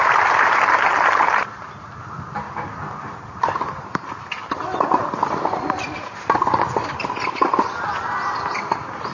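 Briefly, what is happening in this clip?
Professional tennis rallies.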